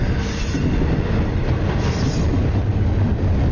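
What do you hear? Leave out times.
Double-stack intermodal freight train cars rolling past close by: a loud, steady rumble of steel wheels on rail, with brief high-pitched wheel squeals several times.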